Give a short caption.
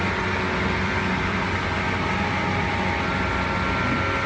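Cabin of a JR West 117 series electric train's motor car while running: steady traction-motor whine over rolling noise and a low hum.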